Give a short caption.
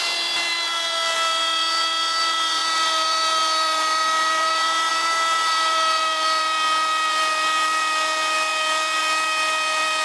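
Plunge router with a spinning bit cutting a groove in a solid oak board.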